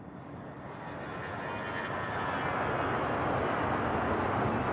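Airbus A321 airliner's twin jet engines at takeoff power, the noise building steadily louder as the aircraft approaches.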